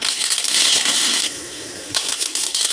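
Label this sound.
arc welder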